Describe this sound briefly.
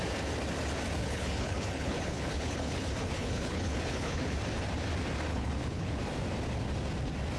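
Steel gondola cars of a freight train rolling past, with a steady heavy rumble and the clatter of wheels over the rail.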